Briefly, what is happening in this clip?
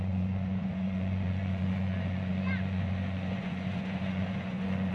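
Kubota DC-70 rice combine harvester's diesel engine running steadily with a deep hum while cutting and threshing rice, growing louder as the machine draws nearer.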